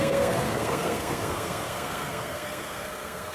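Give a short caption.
Two coupled DB Class 442 (Bombardier Talent 2) electric multiple units passing close, with a whine from the electric drive that rises in pitch as the train picks up speed, over the rumble of wheels on rail.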